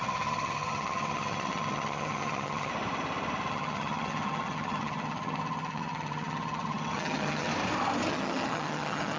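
Honda GX390 single-cylinder engine of a portable band sawmill running steadily, with a steady high whine over it. About seven seconds in, the sound changes and grows louder and rougher.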